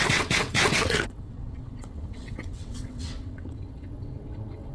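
A bite into a cheeseburger topped with French fries: a loud crackly crunch for about a second and a half, then quiet chewing with small wet clicks.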